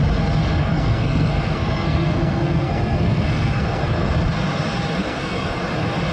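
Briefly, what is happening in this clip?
ANA Boeing 787 jetliner's Rolls-Royce Trent 1000 turbofan engines running at taxi power close by: a loud, steady jet rumble with a faint high whine.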